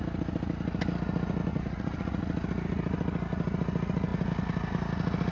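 Dirt bike engine idling steadily, with a single sharp click about a second in.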